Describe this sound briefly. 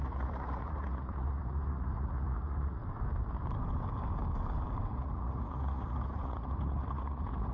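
Steady rush of wind over the microphone and tyre rumble from a bicycle riding down a steep descent.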